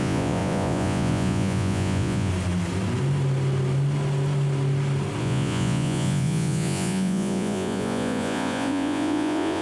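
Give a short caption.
Lamborghini Aventador's V12 running loud through an iPE aftermarket exhaust, inside a covered carpark.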